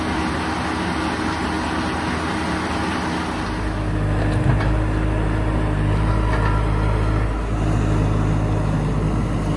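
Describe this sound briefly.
Frick circular sawmill running, its 48-inch carbide-tipped blade spinning, driven by a three-cylinder Detroit Diesel engine.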